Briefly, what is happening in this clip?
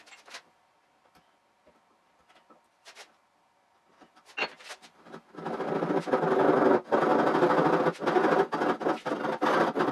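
Hand sawing with a backsaw through a wooden workpiece, sped up so the strokes run together into a fast, machine-like rasp.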